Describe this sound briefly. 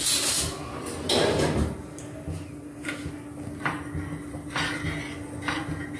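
A steel spoon stirring milk and sugar in a stainless steel saucepan, clinking and scraping against the pan at irregular moments while the sugar is heated until it melts.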